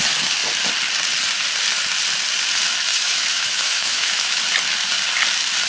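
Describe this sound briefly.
Meat frying: a steady sizzle with a few sharp pops.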